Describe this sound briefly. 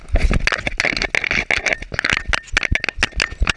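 Rapid, irregular clinking and knocking from the gear on a running dog's collar, where a GoPro is strapped, jolted with each stride.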